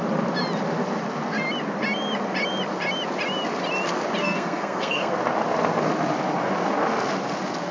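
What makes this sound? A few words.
jet aircraft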